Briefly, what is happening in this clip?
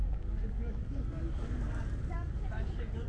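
People talking close by.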